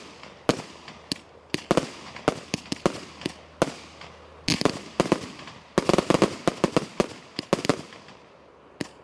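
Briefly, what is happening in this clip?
Thunder Bomb multi-shot firework cake firing.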